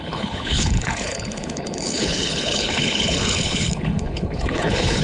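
Wind rumbling on the microphone and water against a fishing boat, with a thump about half a second in. Over it runs a thin whir with fine regular ticks from a spinning fishing reel.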